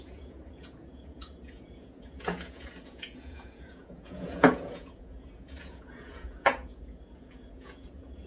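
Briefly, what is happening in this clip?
Chopsticks clicking and scraping against noodle bowls and a pot while eating, in light scattered taps.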